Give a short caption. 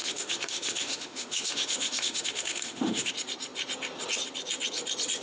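Hand-held abrasive stone rubbed in quick back-and-forth strokes against a steel Woodruff key on a shaft, stoning off a burr.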